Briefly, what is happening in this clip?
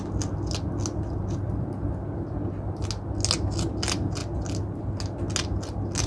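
Hedgehog loudly crunching dry cat food kibble.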